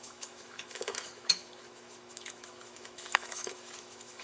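Light clicks and taps of a metal spoon while eating yogurt from a container, with a sharper tap about one and a half seconds in and another a little past three seconds.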